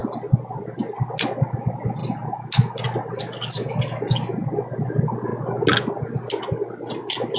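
Clear plastic nail polish swatch sticks clicking against one another and against a metal ring as they are slid around it: scattered light clicks, the sharpest a little before two and a half seconds in and about five and a half seconds in.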